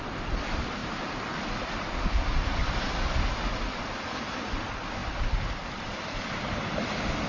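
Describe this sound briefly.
Ocean surf washing over a rocky shore, a steady rush that swells and eases, with gusts of wind buffeting the microphone.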